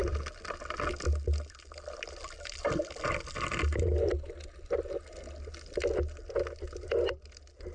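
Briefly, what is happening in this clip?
Water splashing and gurgling around a camera as it moves between the surface and underwater, with a muffled underwater rumble, bubbles and irregular low thumps.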